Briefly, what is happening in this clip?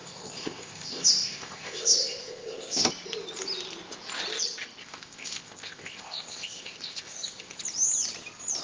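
Microfibre wash mitt scrubbing over a car's soapy, wet paintwork, with birds chirping in short repeated bursts in the background.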